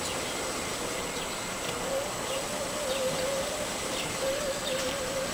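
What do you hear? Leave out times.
Outdoor ambience of wind buffeting the microphone, with faint scattered bird chirps.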